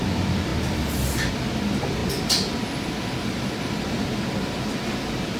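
Cabin of an Alstom Citadis Spirit light rail car pulling to a stop at a station. The low running rumble dies away in the first second or so, with two short hisses about a second apart, then a steady cabin hum as the car stands.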